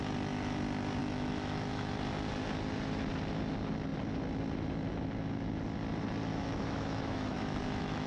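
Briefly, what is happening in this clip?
Racing go-kart's single-cylinder engine running hard, heard from on board.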